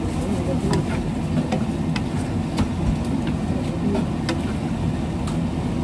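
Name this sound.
spatula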